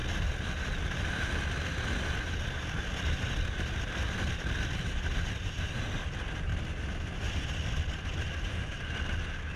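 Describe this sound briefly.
Cruiser motorcycle engine running steadily at cruising speed, with wind rushing over the microphone.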